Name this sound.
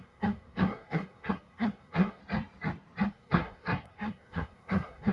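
steam locomotive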